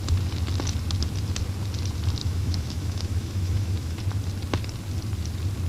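Small fire burning, with irregular crackles and pops and one sharper pop about four and a half seconds in, over a steady low hum.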